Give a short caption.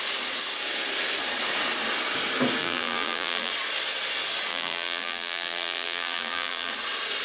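PM-727M CNC mill's spindle running through a cut under flood coolant, the four-nozzle coolant tube spraying and splashing onto the tool and workpiece. It makes a steady, even hiss.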